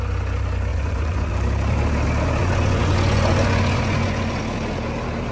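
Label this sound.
backhoe loader engine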